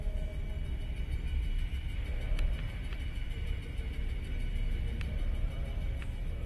Strada Izvor, București, Romania - exhibtion ambience Causescu Palace
another ambience from the Center of Contemporary Art